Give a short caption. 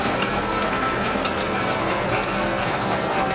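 Tractor diesel engine running steadily under load, heard from the driver's seat beside the vertical exhaust, while it pulls a forage wagon picking up cut grass, with the wagon's machinery clattering behind.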